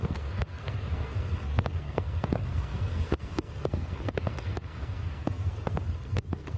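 Fireworks display: a rapid, irregular string of sharp bangs and crackles over a steady low rumble.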